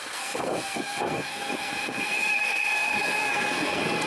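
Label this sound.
machine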